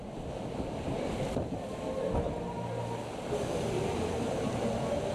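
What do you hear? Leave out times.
Splash Mountain log boat running through the flume: a steady, loud rumble and clatter of the ride mechanism and water.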